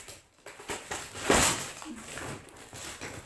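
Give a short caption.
Clear packing tape being pulled and cut off a cardboard box: irregular crinkling, scraping and tearing.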